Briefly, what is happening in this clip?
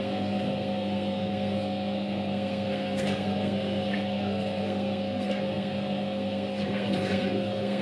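Światowit M4 impeller washing machine running a wash: its EDA SED-110-4 capacitor motor hums steadily under the swishing of water and laundry churned by the impeller, with scattered brief clicks.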